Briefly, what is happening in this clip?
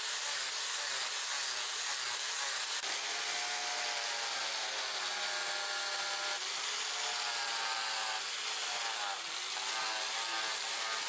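A few sharp hatchet chops into a wooden axe handle.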